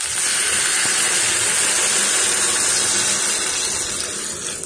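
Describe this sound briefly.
Juice being poured into a pot of hot oil and fried fish pieces, hissing and sizzling steadily as the liquid hits the hot fat.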